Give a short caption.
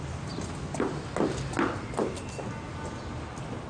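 Footsteps on a paved street.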